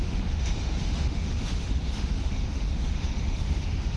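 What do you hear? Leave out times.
Freight train of BOXN open-top wagons rolling past, a steady rumble with the wheels clicking and clanking over the rail.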